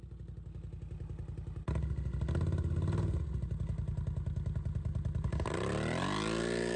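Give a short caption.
V-twin engine of a CFMOTO third-generation 850/1000 quad, running through a stainless-steel aftermarket dual exhaust.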